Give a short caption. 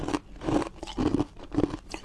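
A person biting into and chewing pieces of hard white ice, a long run of crisp crunches in quick succession.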